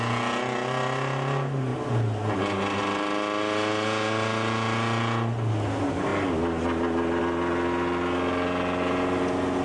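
Rally car engine revving hard as the car accelerates. Its pitch steps down and builds again about one and a half seconds in and about five and a half seconds in, as at gear changes.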